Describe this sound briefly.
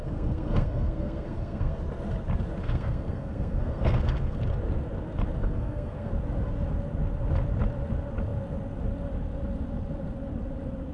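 Bicycle riding on city streets: a steady low road-and-wind rumble with a faint hum that drifts slowly up and down in pitch, and several sharp knocks.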